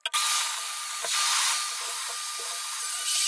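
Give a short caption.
Handheld rotary tool running at high speed with a steady whine, cutting into the model jet's fuselage to fit the fuel vent valve.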